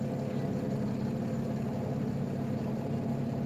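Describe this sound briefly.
Engine of a 2012 Nova Bus LFS articulated city bus idling steadily, heard from inside the passenger cabin.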